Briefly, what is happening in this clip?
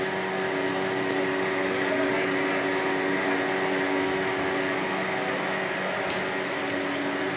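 Plastic granule-making extruder line running: a steady machine drone with several constant tones over a hiss, unchanging throughout.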